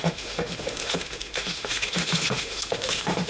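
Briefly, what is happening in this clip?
Thin plastic packaging bag crinkling and rustling as it is torn open by hand, a steady run of irregular small crackles.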